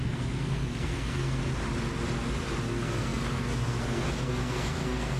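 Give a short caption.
Small gasoline engine of lawn equipment running steadily at a constant speed while cutting thick overgrown grass.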